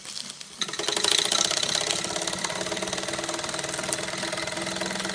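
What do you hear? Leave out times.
Small steam engine of a Mamod model steam crane running fast and steadily with a rapid mechanical chatter.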